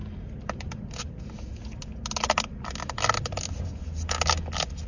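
Plastic drink cups and lids being handled, with short bursts of scraping and crackling, over a low steady hum inside a car.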